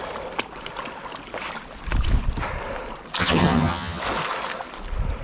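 A magnet-fishing magnet thrown out on its rope and hitting the reservoir water with a sharp splash about three and a half seconds in. Dull low rumbles come about two seconds in and again near the end.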